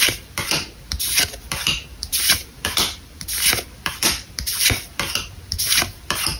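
Yu-Gi-Oh! trading cards sliding against each other as a stack is flipped through one card at a time: faint, short swishes repeating about two to three times a second.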